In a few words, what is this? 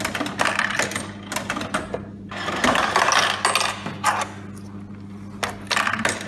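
coins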